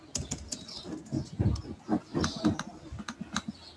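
Typing on a computer keyboard: a quick, irregular run of keystrokes, each a sharp click with a low thud.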